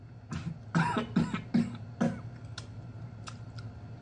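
A man coughing in short, sharp coughs, about five in quick succession and then a few fainter ones, after cayenne pepper sucked in with a bite caught in his throat.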